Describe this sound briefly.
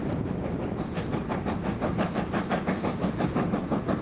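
BR Standard Class 4MT 4-6-0 steam locomotive No. 75014 working hard with a passenger train, its exhaust beating in a rapid, steady rhythm.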